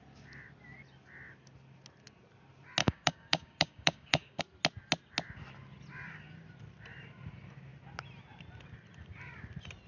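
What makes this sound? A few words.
crow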